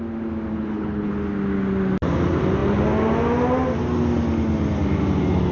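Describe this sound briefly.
Motorcycle engines passing one after another through a bend, revving up and down with gear changes so that the pitch rises and falls with each bike. The sound changes abruptly several times as one pass gives way to the next.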